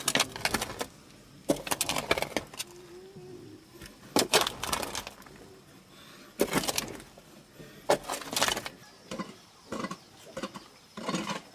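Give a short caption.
Digging in packed clay soil by hand.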